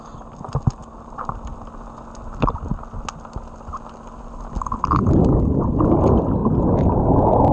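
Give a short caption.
Underwater water noise heard through a submerged camera.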